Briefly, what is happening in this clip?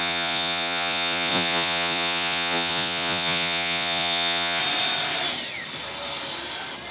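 LESU 945 1/14-scale RC hydraulic excavator running its track drives and spinning in place on its metal tracks: a steady high mechanical whir and whine from the motors and gearing.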